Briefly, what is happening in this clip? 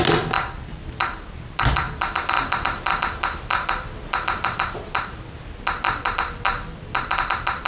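SV500 Geiger counter's loudspeaker clicking irregularly, often in little clusters, at the background count from its SBT-10 probe.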